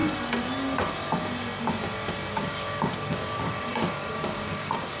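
Wooden spatula knocking and scraping against a non-stick frying pan while stirring chopped onions browning in oil, with irregular knocks about once or twice a second.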